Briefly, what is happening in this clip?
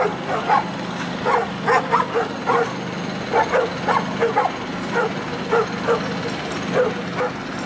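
A pack of dogs barking.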